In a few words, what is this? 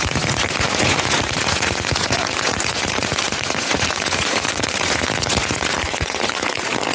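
rain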